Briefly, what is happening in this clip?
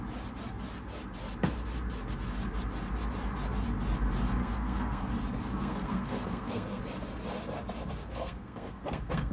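Paintbrush rubbing oil paint onto a stretched box canvas in many repeated strokes.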